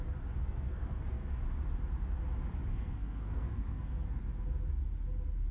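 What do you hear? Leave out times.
Street traffic under a constant low rumble, with a vehicle passing by.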